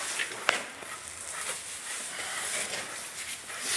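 Light metal clicks and handling noise as a steel cylinder-liner puller is set onto a liner in an engine block, with one sharper click a little under a second in.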